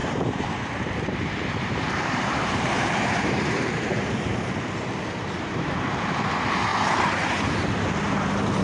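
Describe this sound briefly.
Road traffic passing close by: engine and tyre noise of vehicles on the highway, swelling and fading several times as they go past.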